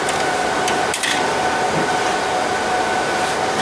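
Light clicks and taps of a metal server riser cage and its cable being handled, the sharpest a double click a little after one second. Underneath is a steady background hum with a faint high tone.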